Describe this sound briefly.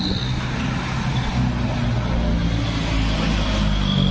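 A motor vehicle's engine running low and steady.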